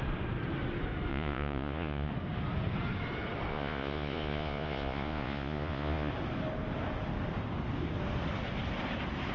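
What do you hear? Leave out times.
Airbus A380-841's four Rolls-Royce Trent 970 turbofans on low final approach, passing close: a loud, steady jet rumble with whining fan tones that slide up and down in pitch.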